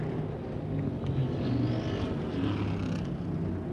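Engines of classic-bodied dirt track race cars running at racing speed around the oval, a steady drone from several cars with the pitch bending gently as they go through the turns.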